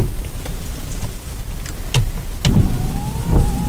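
Windshield wiper motor of a Nissan Sentra B16 running on slow speed: a faint whine that rises in pitch during a sweep in the second half, with a few soft knocks.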